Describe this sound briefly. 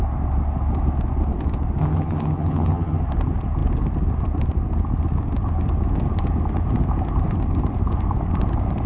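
Exhaust of a 2011 Mercedes-Benz G55 AMG's supercharged 5.4-litre V8 cruising at steady highway speed, picked up right beside the side-exit exhaust: a deep, steady drone that holds an even level throughout.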